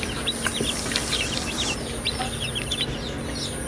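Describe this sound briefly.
A brood of newly hatched chicks peeping.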